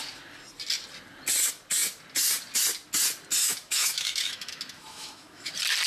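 Aerosol can of metallic blue spray paint hissing in short, quick bursts, two or three a second, then a longer burst near the end: light passes laying on a thin coat.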